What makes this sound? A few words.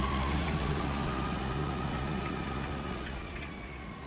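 truck, forklift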